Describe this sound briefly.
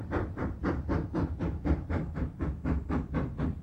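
Great Western Railway steam locomotive working hard as it pulls a train away, its exhaust chuffing in an even rhythm that gradually quickens and grows louder.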